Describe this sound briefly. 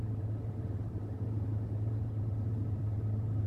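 A small boat's motor running steadily at low speed, a constant low hum over a wash of wind and water noise.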